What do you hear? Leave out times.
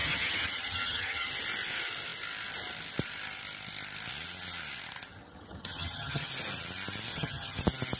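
Hope Pro 2 Evo rear hub freewheeling as the wheel spins, its pawls clicking so fast that they merge into a loud, steady ratcheting buzz.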